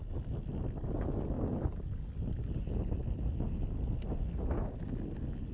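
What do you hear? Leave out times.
Wind rushing over the microphone and the rumble of a Ghost Riot UC 10 mountain bike's tyres rolling fast over a dirt woodland trail, surging in waves, with occasional sharp clicks and rattles from the bike.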